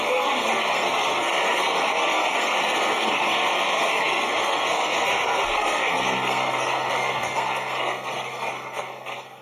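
Audience applauding, a dense steady clapping that fades out near the end.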